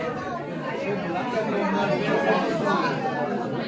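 Indistinct chatter of a group of people talking at once, with overlapping voices and no one voice standing out.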